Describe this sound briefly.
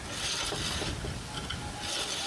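Ryobi 9-inch bandsaw's wheels being turned by hand.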